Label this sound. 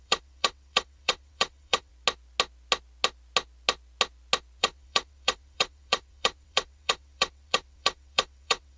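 metronome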